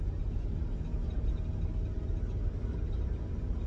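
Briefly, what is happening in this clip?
A vehicle's engine running, heard from inside the cabin as a steady low rumble.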